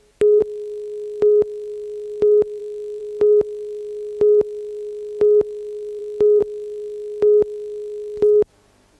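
Videotape countdown leader: a steady mid-pitched line-up tone with a louder beep once a second, nine beeps in all, cutting off suddenly near the end.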